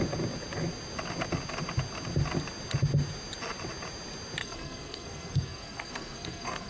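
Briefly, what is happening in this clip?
Underwater ambience: scattered clicks and crackles with occasional low knocks.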